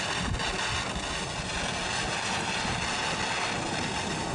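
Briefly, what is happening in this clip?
Oxy-acetylene cutting torch: a few sharp metallic clicks and clinks as the torch and its fittings are handled.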